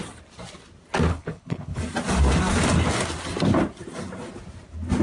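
Handling noise from a phone camera being passed between hands: irregular knocks and a stretch of rustling with a low rumble on the microphone, mixed with items and packaging being put back into a cardboard box.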